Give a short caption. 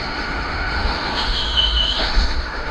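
Go-kart driving on a track.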